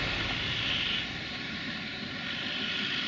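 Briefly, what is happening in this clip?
A lorry driving past on the road, a steady rumble of engine and tyre noise with a hiss over it.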